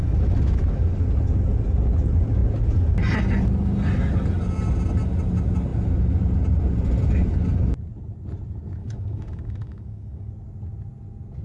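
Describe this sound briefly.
Steady low engine and road rumble heard from inside a moving bus.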